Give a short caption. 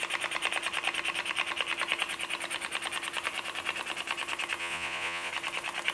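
GT05 model oscillating steam engine with a glass cylinder running steadily, its cylinder and steam exhaust puffing in a fast, even beat.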